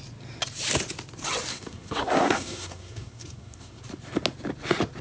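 Ribbon and a paper camellia being pulled off a cardboard gift box: a few soft rustling swishes, then a cluster of light clicks and taps as the box is handled near the end.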